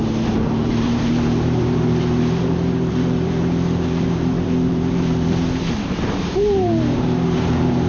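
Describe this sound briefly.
Jet ski engine running steadily at speed, with water spray hissing around the hull.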